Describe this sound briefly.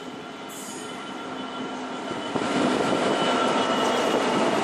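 Container freight train passing close by.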